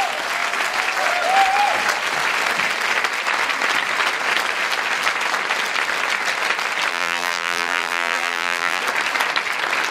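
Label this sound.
audience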